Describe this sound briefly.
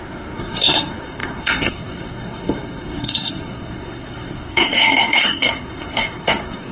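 A metal spoon and glass jars clinking while dried herbal tea is scooped from a mason jar into a glass bottle: short clinks with a brief glassy ring, in several clusters.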